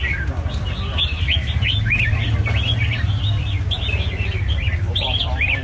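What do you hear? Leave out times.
Many caged red-whiskered bulbuls singing at once: a dense chorus of short, overlapping chirps and quick warbling phrases, over a low steady rumble.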